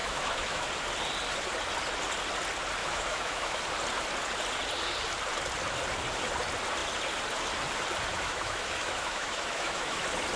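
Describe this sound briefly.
Shallow stream running over gravel: a steady rush of water.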